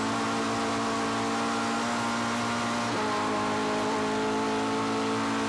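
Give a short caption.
Racing car engine heard from inside the car at sustained high revs under hard driving.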